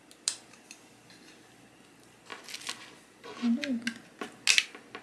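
A charging cable and plug being handled against a small plastic hub: a few sharp clicks and light rustles, with a short murmured voice about four seconds in.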